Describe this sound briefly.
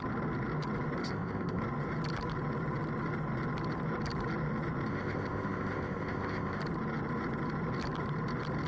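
A boat's engine running at a steady speed, its pitch and level unchanging.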